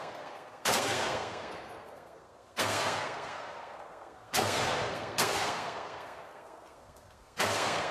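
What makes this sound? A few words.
gunshot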